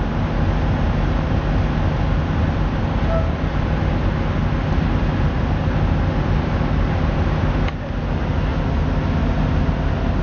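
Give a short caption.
Steady heavy-vehicle engine and road noise running without a break.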